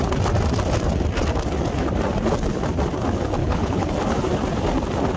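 Hurricane-force wind blowing across the microphone: a loud, steady rumbling rush that flutters without a break.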